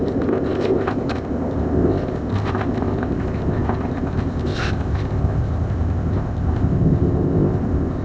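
Cabin noise of a 2020 Toyota RAV4 XLE driving on a sandy, rough dirt track: a steady low engine and road hum with tyres on sand and gravel, and scattered light clicks and knocks from bumps.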